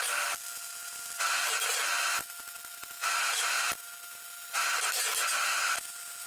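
MIG welding a cap onto the end of a steel box section in short runs: five bursts of crackling arc, each about half a second to a second long, with pauses between. Near the end a steady low hum takes over.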